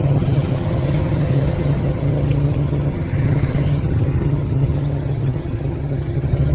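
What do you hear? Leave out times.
Motorbike engine running steadily close by, a continuous low hum, with a few passing vehicles sweeping by.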